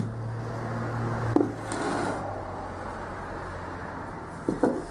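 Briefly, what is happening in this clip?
Plywood pieces being handled against a wooden box and set down on a wooden workbench: light rubbing and scraping of wood on wood.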